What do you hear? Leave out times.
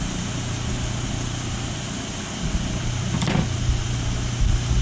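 Steady low mechanical hum of background room noise.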